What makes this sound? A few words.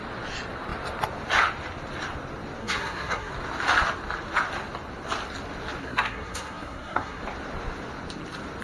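footsteps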